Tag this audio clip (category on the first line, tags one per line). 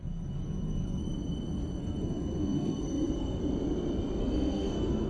Sound effects > Vehicles
tram
vehicle